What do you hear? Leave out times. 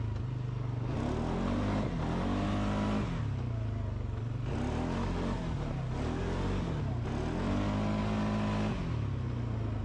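Polaris Sportsman 570 ATV's 567cc single-cylinder four-stroke engine revving up and easing off again and again under throttle.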